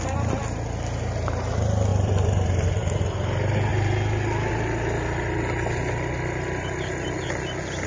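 A motor vehicle's engine passing by: a low hum that swells to its loudest about two and a half to four and a half seconds in and then slowly fades.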